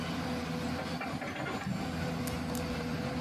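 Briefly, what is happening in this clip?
Engine-like machine drone running steadily at an even pitch, with a few faint clicks.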